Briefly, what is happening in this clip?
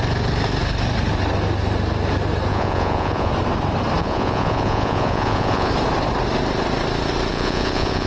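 KTM 690 Duke IV's single-cylinder engine through an Akrapovic slip-on exhaust with the catalyst bypassed, pulling steadily while riding, with wind rushing over the microphone.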